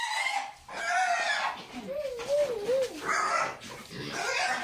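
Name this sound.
farm animal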